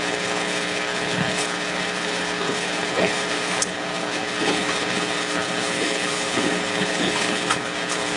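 Steady electrical mains hum in the microphone and sound system, a buzzy hum made of many even overtones, with a few faint clicks about one and a half, three and a half and seven and a half seconds in.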